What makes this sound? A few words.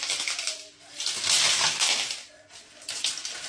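broken glass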